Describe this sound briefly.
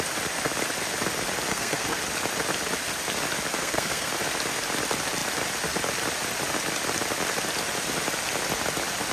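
Heavy rain falling steadily on leaves, grass and puddles.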